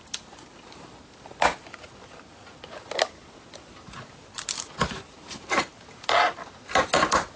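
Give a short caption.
Irregular clicks, taps and light knocks of scrapbooking supplies (rubber stamps, ink pad, paper) being handled on a work table.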